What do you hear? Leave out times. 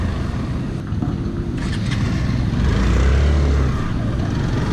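Motorcycle engine running at low speed as the bike crawls over a rutted mud track.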